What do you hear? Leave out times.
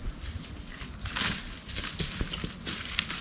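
Irregular footsteps rustling through dry leaf litter and grass, with a steady high-pitched insect trill behind them throughout.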